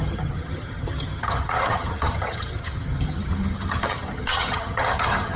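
Metal ladle stirring soup in a stainless steel pot, giving scattered light clinks and scrapes against the pot, the sharpest about two-thirds of the way through.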